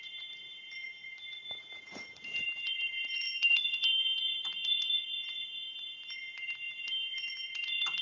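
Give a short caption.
Wind chimes ringing: several high tones ring on and overlap, struck again in clusters that swell a few times.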